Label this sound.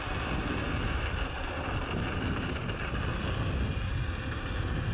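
wind noise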